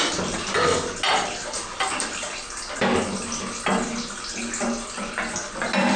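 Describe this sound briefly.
Hand work on a Farmall Super C's engine: a handful of irregular sharp clicks and metal knocks as the distributor cap is taken off and the steel hydraulic supply and return line is worked loose.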